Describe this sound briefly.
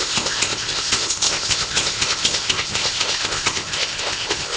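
Wire whisk beating egg yolks and icing sugar in a stainless steel bowl, the wires scraping and clicking rapidly against the metal without a break.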